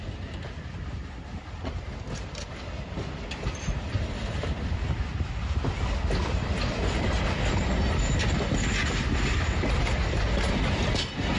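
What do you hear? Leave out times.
Railway passenger coaches rolling past close by: a steady low rumble of steel wheels on rail.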